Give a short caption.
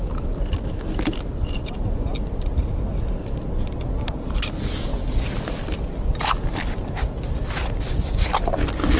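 Scattered small clicks, taps and rattles of hands handling ice-fishing tackle at a hole in the ice, over a steady low rumble of wind on the microphone.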